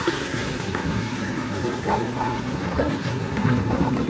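Steady background noise with faint, brief voices in the middle.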